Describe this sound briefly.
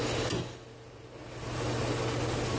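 Steady hiss with a low hum from a steam test rig feeding steam and water to a Dunham #1 steam trap, with a few sharp clicks.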